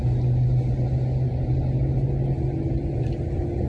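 A steady low mechanical hum over a rumble, like a motor or engine running. Its lowest tone fades out a little past halfway.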